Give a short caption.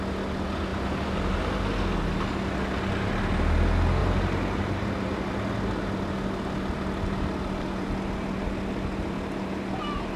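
Steady low motor hum.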